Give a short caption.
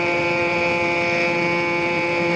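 Model airplane's motor and propeller heard from on board the plane: a steady drone made of several fixed tones.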